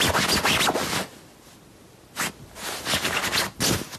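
Duvet fabric rustling and crinkling close to the microphone for about two seconds, then a few brief, softer rustles.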